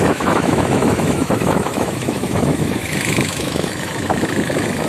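A motorcycle riding along a road, its engine running under heavy wind buffeting on the microphone.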